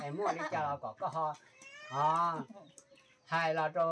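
An elderly man talking in Hmong, in lively bursts with a long drawn-out syllable in the middle and a short pause near the end.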